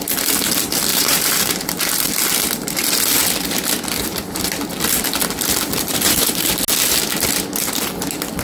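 Clear plastic packaging crinkling and rustling as it is handled, in a string of irregular crackles, a little louder about 1 and 3 seconds in.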